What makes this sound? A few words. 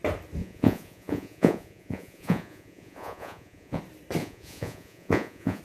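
knocks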